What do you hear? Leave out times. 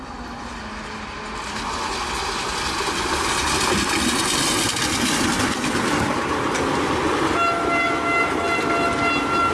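Indian Railways electric locomotive hauling passenger coaches past at speed.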